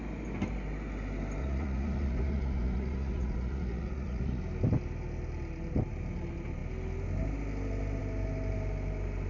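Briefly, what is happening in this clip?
JCB JS140 tracked excavator's diesel engine running under load as it digs, its note rising and falling with the hydraulic work of the boom and bucket.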